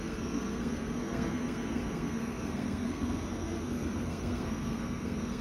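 Steady hum of running lab machinery: an even rumble with a constant low drone, unchanging throughout.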